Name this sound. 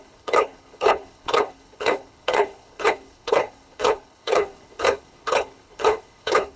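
clock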